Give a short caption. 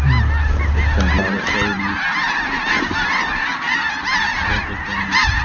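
A large flock of snow geese calling, loud: a dense chorus of many short, high-pitched honks and yelps overlapping without a break.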